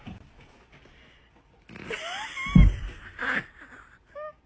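A loud thump about three seconds in, among short high cries that slide in pitch, with a short cry near the end.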